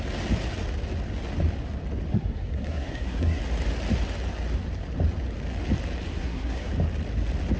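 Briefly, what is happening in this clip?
Heavy rain pattering on a moving car's roof and windshield, heard from inside the cabin as many small ticks over a steady low rumble of road and tyre noise on the wet highway.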